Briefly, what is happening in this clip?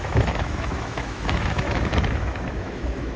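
Street noise outdoors.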